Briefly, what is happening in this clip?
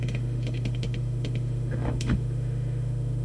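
Runs of quick, small clicks from the CB radio's channel up/down button being pressed repeatedly to step through the channels.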